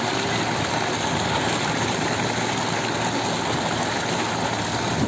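Water gushing steadily from a tubewell's outlet pipe and splashing into a concrete tank.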